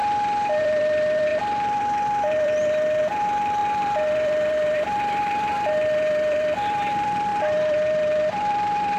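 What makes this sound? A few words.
level crossing alarm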